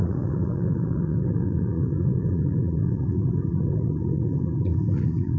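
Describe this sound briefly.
Steady road and engine rumble heard inside the cabin of a car moving at highway speed.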